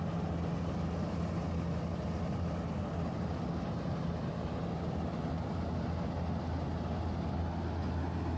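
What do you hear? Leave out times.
New Holland combine harvester running steadily as it cuts and threshes wheat: a constant deep engine drone under a dense, even mechanical noise from the working machine.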